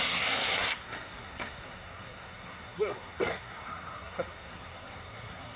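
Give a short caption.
Amerex B410 2.5-pound Purple K (potassium bicarbonate) dry chemical fire extinguisher discharging: a loud, even hiss of powder being sprayed onto a fire.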